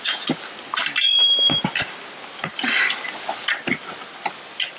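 Metal garden rake scratching and scraping through dry plant litter and soil in irregular strokes. A brief high whistle sounds about a second in.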